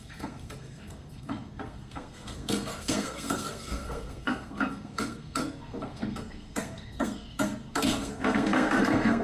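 A metal spoon scraping and clinking against a stainless steel frying pan, stirring red curry paste into a little water in irregular strokes, busiest about eight and a half seconds in.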